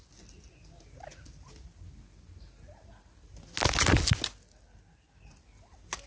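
Natal spurfowl feeding at a seed feeder: a loud burst of rapid knocks and scrapes close to the microphone about three and a half seconds in, lasting under a second. A few sharp pecking taps follow near the end.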